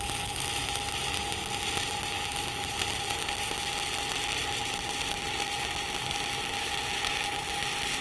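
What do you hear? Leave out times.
Shielded metal arc (stick) welding with a 7018 electrode on a steel fillet joint: the arc burns with a steady crackling sizzle, like bacon frying, and never breaks.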